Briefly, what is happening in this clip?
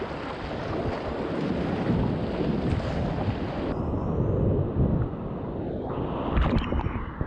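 Whitewater rapids rushing, a loud and steady noisy roar with wind buffeting the microphone.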